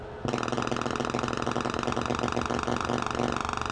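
Loudspeaker playing a sine-wave sweep from an LM1875 chip amplifier, starting about half a second in. It is driven into clipping, so the tone is harsh and buzzy with a rapid pulsing. The current draw pulls down the supply rail, which is filtered by only 100 µF capacitors.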